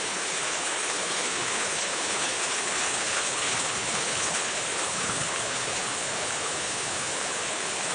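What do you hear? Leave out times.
Stream rapids rushing over rocks.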